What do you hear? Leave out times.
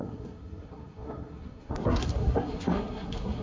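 Aerial firework shells bursting.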